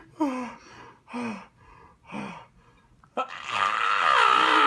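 A toddler's wordless vocal sounds: three short, falling grunts, then about three seconds in a loud, drawn-out excited squeal.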